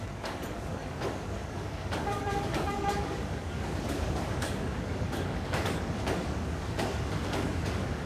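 Vintage New York City subway cars passing an elevated station platform: a steady rumble with the clickety-clack of wheels over rail joints, growing louder about one and a half seconds in. A brief high tone sounds around one and a half to two and a half seconds in.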